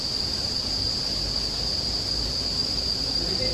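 A steady high-pitched whine that runs unbroken, over a low background rumble.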